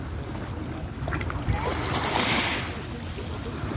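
Small waves washing onto a pebble shore, a hiss that swells and fades as a wave breaks and draws back over the stones about halfway through.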